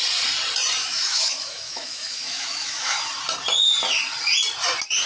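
Metal spatula stirring and scraping chopped sponge gourd (nenua) in a metal kadhai, with a light sizzle of the frying vegetables and clinks of the spatula against the pan. There are a few short high squeaks in the last two seconds.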